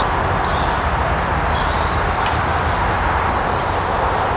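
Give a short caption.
Steady outdoor background noise, a low rumble and hiss.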